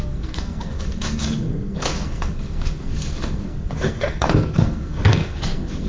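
Irregular light taps and clicks from something being handled, with two louder thumps about four and a half seconds in.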